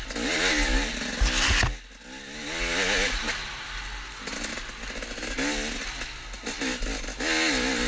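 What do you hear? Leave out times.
KTM enduro dirt bike engine revving up and backing off again and again through a tight woods trail, with the bike clattering over the ground.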